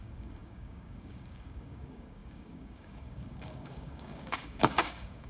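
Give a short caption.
Skateboard tricks on concrete.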